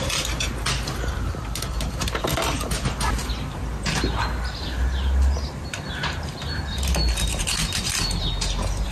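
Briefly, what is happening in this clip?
A large chef's knife scraping along a whole carp on a wooden cutting board.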